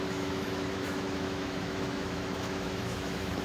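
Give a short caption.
Steady room tone: a low, even hum with two steady tones and a faint hiss beneath, with no distinct events.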